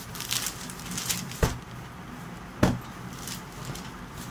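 Cotton dress fabric rustling and swishing as hands unfold it and smooth it flat on a table, with two sharp thumps, one a little under one and a half seconds in and one about two and a half seconds in.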